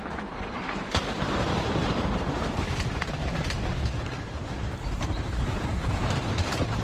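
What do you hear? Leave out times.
Mountain bike riding a dirt trail.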